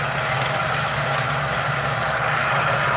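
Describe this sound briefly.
Rancilio Silvia espresso machine's vibratory pump running steadily, a low buzzing hum with water being pushed through. There is one light click shortly after it starts.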